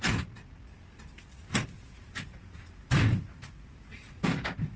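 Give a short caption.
Knocks and bumps of flat-pack cabinet panels being handled and fitted together.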